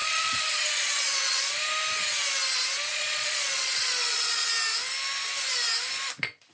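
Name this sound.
cordless drill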